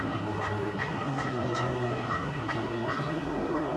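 Birds calling: a quick run of short, repeated calls, several a second, over a faint steady hum.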